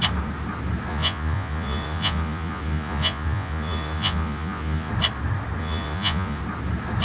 Hi Friends!
This is a sound of a wall clock ticking in my house which was recorded on zoom recorder.
Hope you can use it.
Thank you
Rohan.
Ambience, Clock, wall-clock, Ticking, Indoors, Room